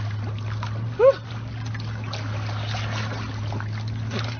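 Water trickling and splashing over a steady low hum, with a brief loud vocal cry that rises and falls in pitch about a second in.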